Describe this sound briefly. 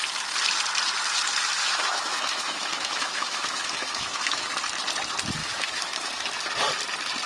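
Water gushing steadily from a well's outlet pipe and splashing onto the ground as a Leonberger drinks from the stream. A few short, sharp splashes stand out.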